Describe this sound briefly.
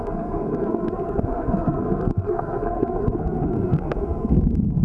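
Muffled underwater rushing and rumbling picked up by a camera held under the sea.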